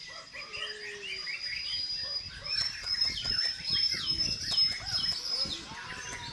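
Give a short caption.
White-rumped shamas (murai batu) singing in contest: a dense run of fast, varied high whistles, sweeps, trills and clicks from several birds overlapping.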